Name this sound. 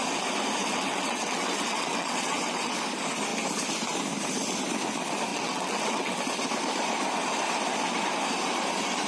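passenger train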